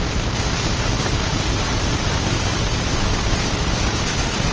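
Steady, even hiss of background noise with no distinct events in it.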